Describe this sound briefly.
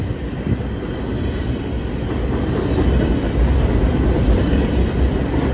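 Freight train cars rolling past close by.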